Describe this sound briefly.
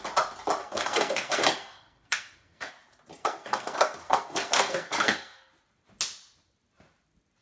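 Plastic Speed Stacks sport-stacking cups clattering rapidly as they are stacked up and down in timed runs. The clatter comes in five quick bursts with short pauses between them.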